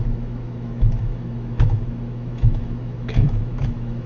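Computer keyboard keys pressed, Ctrl plus the right arrow key, to step through saved camera shortcuts: a series of short, separate key clicks, roughly one a second.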